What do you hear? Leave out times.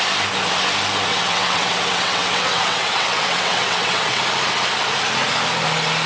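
Chevrolet Opala's naturally aspirated straight-six engine running loud and harsh.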